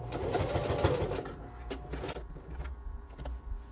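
Singer sewing machine stitching steadily for about a second and a half, then stopping, followed by a few light clicks.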